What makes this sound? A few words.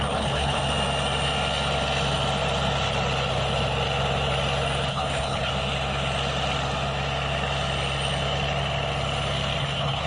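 snowcat engine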